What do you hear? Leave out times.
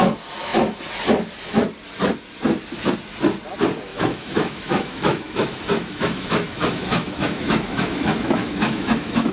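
Steam locomotive hissing steam.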